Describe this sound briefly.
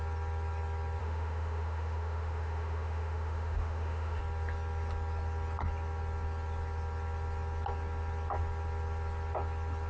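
Steady electrical hum over the video call's audio, with about nine short clicks and knocks scattered through it.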